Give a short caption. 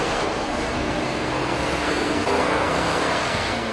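1968 Dodge Charger's V8 engine running under light throttle as the car drives and turns, the exhaust note rising and falling with the revs.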